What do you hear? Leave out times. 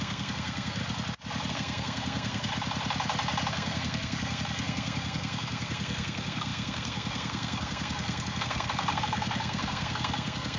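Công nông two-wheel tractor's single-cylinder diesel engine running steadily with a fast, even chugging as it hauls a trailer loaded with sacks.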